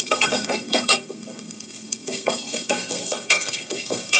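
Slotted stainless steel spatula stirring and scraping whole spices, chillies and shallots around a stainless steel kadai: irregular scrapes and metal clinks with a few sharper clangs, over a light sizzle from the spices roasting on a low flame.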